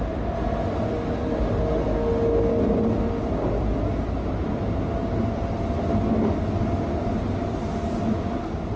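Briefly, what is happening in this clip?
Keikyu 600-series electric train (Mitsubishi GTO-VVVF inverter) running at speed, heard from aboard car DeHa 608-8: a steady rumble of wheels on rail with a faint steady whine.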